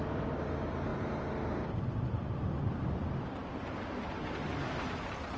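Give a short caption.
Vehicle engines running with road noise as a car and a light truck drive up and stop.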